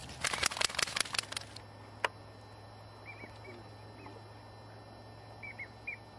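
A quick run of sharp clicks and knocks about half a second in. Then short, high, whistled duck calls come in twos and threes over a steady low hum.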